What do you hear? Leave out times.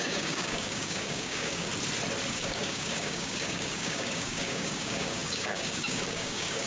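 Wooden spoon stirring a runny paprika-and-spice sauce in a wooden bowl.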